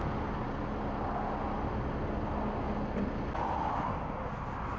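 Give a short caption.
Motorway traffic going past: a steady low rumble.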